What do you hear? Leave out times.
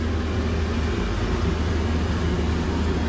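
Patties frying in oil in a pan on a gas stove, under a steady low rumble and faint hiss.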